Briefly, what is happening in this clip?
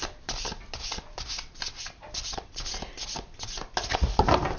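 Tarot deck being shuffled by hand, overhand, the cards slapping and sliding together in quick strokes.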